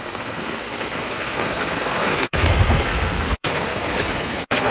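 Steady rain falling and splashing on open stone paving, an even hiss. The sound cuts out abruptly and resumes three times in the second half.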